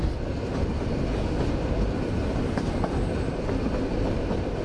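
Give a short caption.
EN57 electric multiple unit running along the track.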